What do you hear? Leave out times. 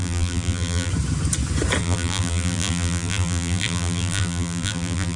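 Scattered small sharp clicks and crackles as fingers pick charred skin off roasted food, over a steady low wind rumble on the microphone.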